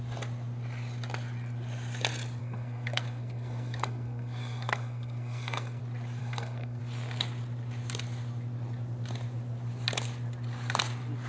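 Slalom skis edging on hard-packed snow: a short scrape with each turn, about once a second, growing louder and closer together near the end. A steady low electrical hum runs underneath.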